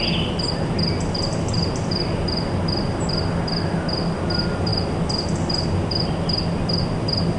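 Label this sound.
ventilation system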